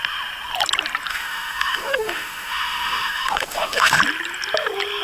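Water splashing and gurgling around a towed underwater camera, with two loud knocks about three and four seconds in.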